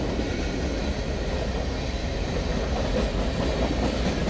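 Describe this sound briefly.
Freight train's boxcars and tank cars rolling past, a steady rumble with the wheels clicking over the rail joints.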